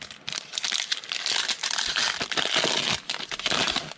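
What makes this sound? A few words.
foil wrapper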